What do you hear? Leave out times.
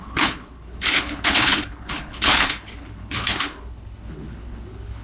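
Irregular clicking and clattering of hand tools and metal furnace parts being handled, many short sharp clacks at uneven intervals.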